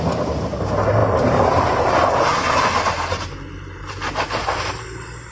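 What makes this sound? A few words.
truck engine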